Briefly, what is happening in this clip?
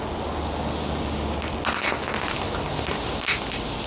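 An alkali metal reacting with water in a porcelain evaporating dish: a string of sharp pops and crackles as the hydrogen given off ignites and explodes.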